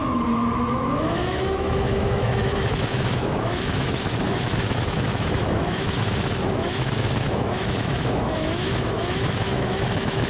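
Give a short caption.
Drift car's engine held at high revs through smoky donuts, the revs rising and falling, with tyres squealing as it slides.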